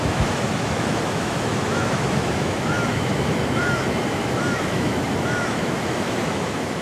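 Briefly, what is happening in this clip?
Slow, deep breathing.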